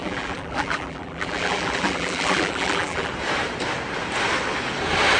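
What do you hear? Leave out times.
Heaps of ice cubes rattling, crunching and shifting in a plastic kiddie pool as a polar bear cub rolls and wriggles in them.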